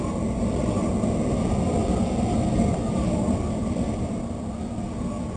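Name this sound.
gas flame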